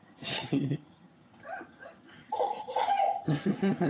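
A baby laughing in short bursts, breaking into a longer run of rapid laughter from about two and a half seconds in.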